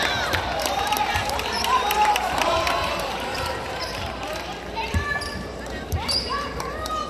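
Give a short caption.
Girls' high school basketball game on a hardwood court: the ball bouncing and players' and spectators' voices all through.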